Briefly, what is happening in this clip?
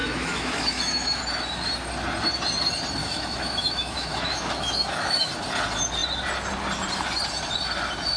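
Diesel engines of a Shantui SD22 crawler bulldozer and a dump truck running as the truck tips a load of soil and rock.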